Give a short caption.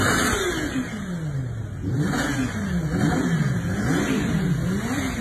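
Kawasaki H2's supercharged inline-four engine revving hard in a stationary burnout, the rear tyre spinning on the paving.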